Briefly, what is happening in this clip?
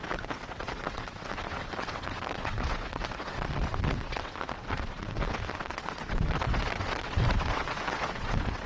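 Steady rain falling, an even hiss, with a few short low rumbles along the way.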